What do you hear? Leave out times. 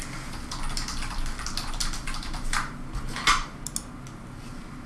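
Intermittent computer keyboard typing and clicks, with a few soft knocks, while a random draw is run on the computer.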